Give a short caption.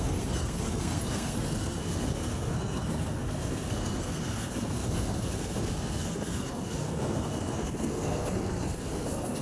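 Steady rush of road and wind noise from a vehicle moving at speed, with no letup.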